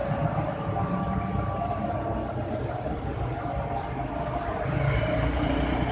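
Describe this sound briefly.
Eurasian tree sparrow nestlings begging.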